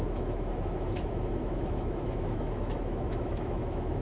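Steady low rumble and hum inside a car cabin, with a few faint clicks of chewing.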